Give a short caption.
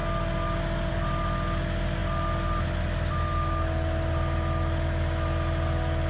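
Moffett truck-mounted forklift running and backing up, its reversing alarm beeping steadily over the engine while the engine note rises and falls a little.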